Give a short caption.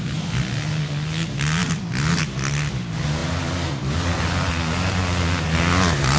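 Several 450cc single-cylinder four-stroke sport quads racing, their engines revving up and down through the gears.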